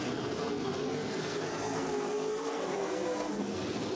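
A field of winged dirt-track sprint cars racing, their V8 engines running hard at full race pace, the pitch rising and falling as they lift and get back on the throttle through the turns.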